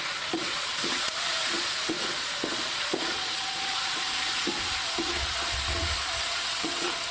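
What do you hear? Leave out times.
Ground chili paste and sliced shallots frying in oil in an aluminium wok, sizzling steadily. A wooden spatula stirs and scrapes the pan in quick repeated strokes. The paste is being sautéed until fragrant.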